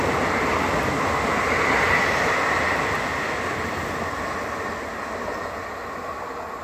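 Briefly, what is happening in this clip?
Passenger coaches of an Indian Railways express rushing past at speed, a continuous rumble and clatter of wheels on the rails.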